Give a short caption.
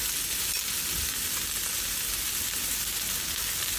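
Meat sizzling steadily on a hot grill pan over a portable gas burner.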